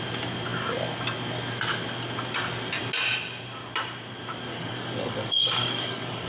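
A table knife scraping and tapping on a yogurt cup and a ceramic bowl: a few light clicks, then one sharp ringing clink about two-thirds of the way through. A steady low hum runs underneath.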